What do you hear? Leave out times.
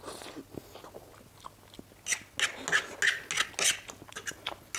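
A person eating masala Maggi instant noodles with a fork: irregular slurps and wet chewing, with a few sharp clicks of the fork against the plate between mouthfuls.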